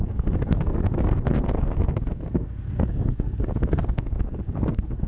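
Wind buffeting the microphone in uneven gusts, over a Yamaha MT-07 Tracer's parallel-twin engine running at low speed as the bike is ridden slowly onto sand.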